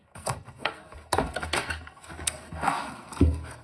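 Packaging handling: the fan box's insert lifted and the case fan pulled free, with scattered knocks and clicks, scraping rubs and a dull thump about three and a half seconds in.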